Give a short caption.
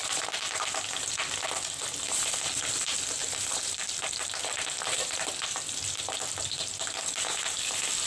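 Fish roe frying in hot oil in a kadai: a steady sizzle full of small pops and crackles, with a metal spatula now and then stirring and scraping in the pan.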